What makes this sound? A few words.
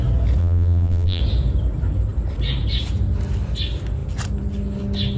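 bird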